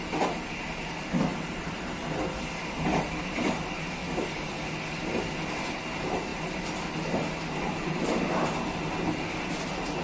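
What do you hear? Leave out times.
KA Kaligung passenger train running along the line, heard from the rear of the train: a steady rolling noise of steel wheels on rail, broken by irregular clicks and knocks as the wheels pass over rail joints.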